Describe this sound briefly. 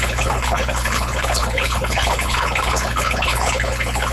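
Water in an aquarium trickling and dripping steadily, with a fine continuous patter over a constant low hum.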